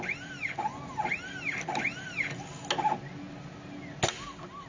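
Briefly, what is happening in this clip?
3D CNC wire stripping, bending and cutting machine working through its cycle. Its motors whine in quick rising-and-falling sweeps as the head feeds and bends the wire, with sharp clicks, often in pairs, in between.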